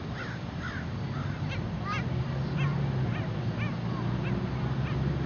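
Seabirds calling: a rapid series of short calls that rise and fall in pitch, several a second, over a low steady hum.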